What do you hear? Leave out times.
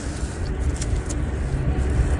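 Hands scraping and rustling in loose soil and wood-chip mulch, digging around the base of a plant to pull up its roots, with many small scattered crackles over a steady low rumble.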